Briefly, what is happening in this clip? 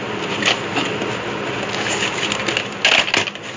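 Sharp plastic clicks and clatter of a VHS cassette being handled and put into its plastic clamshell case.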